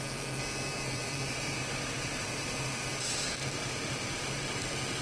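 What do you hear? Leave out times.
Steady electrical buzz over a low hum.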